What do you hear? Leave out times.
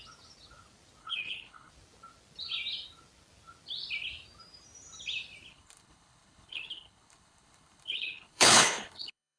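A .22 LR Ruger rimfire rifle firing.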